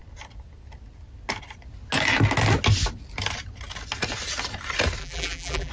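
Cardstock pieces being handled and slid on a craft mat: quiet at first, then a sudden loud rustle and scrape about two seconds in, followed by lighter scratchy handling sounds.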